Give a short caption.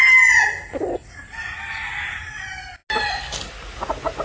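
Several gamefowl roosters crowing, one crow after another.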